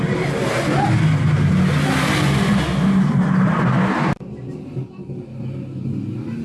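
A motor vehicle engine running, its noise swelling and easing; it cuts off abruptly a little past halfway, leaving a fainter engine hum.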